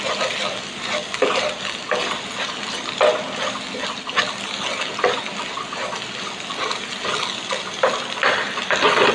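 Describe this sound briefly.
Wooden spatula stirring and scraping scrambling eggs in a non-stick frying pan.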